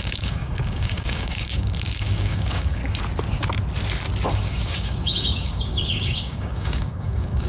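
Spent pea vines crackling and tearing as they are pulled by hand off a wire trellis, in a run of short snaps mostly in the first half. Faint high bird chirps come about four and a half to five and a half seconds in.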